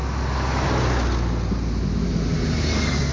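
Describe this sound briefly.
Engines of a convoy of cars and touring motorcycles passing close by.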